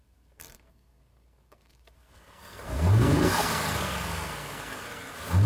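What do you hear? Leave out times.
A run of light clicks as the battery ground terminal is refitted and tightened.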